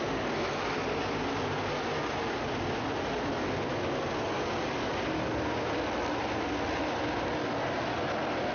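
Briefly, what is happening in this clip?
A pack of dirt late model race cars' V8 engines running together around the dirt oval, a loud steady drone with no let-up.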